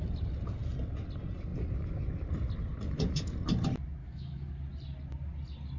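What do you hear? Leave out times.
Outdoor ambience.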